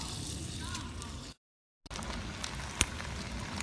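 Steady outdoor background noise with faint voices, broken about halfway through by a half-second dropout to dead silence where the recording was paused, then one sharp click.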